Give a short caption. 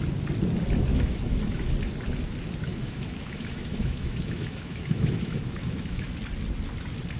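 Thunderstorm: steady rain with low rumbles of thunder throughout.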